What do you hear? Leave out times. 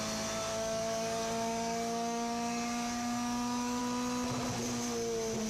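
Renault Clio Cup race car's four-cylinder engine heard from inside the cockpit, pulling up through the gears with the pitch climbing and dropping at each of three upshifts. It holds high revs.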